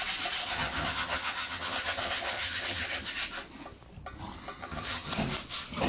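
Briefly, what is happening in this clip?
Antifreeze draining from an ATV's lower radiator hose into a cut plastic bottle and pouring into a metal basin.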